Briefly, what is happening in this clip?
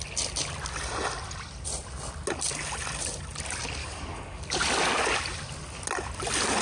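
Gentle surf of a calm sea.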